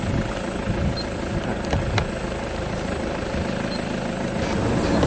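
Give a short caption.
A vehicle engine idling steadily, with a few faint clicks over it.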